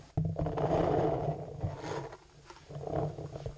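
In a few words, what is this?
paintball gun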